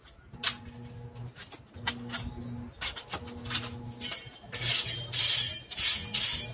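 Gravel stones clinking and scraping under metal garden tools: scattered sharp clinks at first, then from about four and a half seconds in repeated scraping strokes of a long-handled tool dragged through the gravel. A dove coos intermittently in the background.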